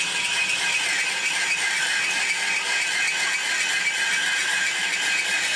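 Metal lathe turning a crankshaft, its gears and motor running with a steady mechanical whirr.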